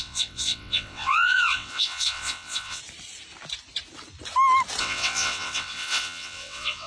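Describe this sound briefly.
Macaque monkey calls.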